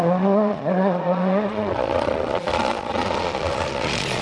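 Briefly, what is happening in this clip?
Rally cars (Mini John Cooper Works WRC and Ford Fiesta RS WRC) passing one after another with their 1.6-litre turbocharged four-cylinder engines revving hard.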